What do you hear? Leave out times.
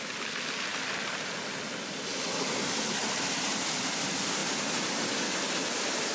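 Waves breaking on a beach of small pebbles, the water washing up and draining back through the stones with a hiss, rising and falling in three slow swells.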